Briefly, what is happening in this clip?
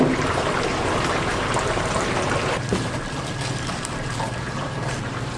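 Whole chickens deep-frying in a large vat of hot oil, the oil bubbling and sizzling steadily, with a steady low hum underneath.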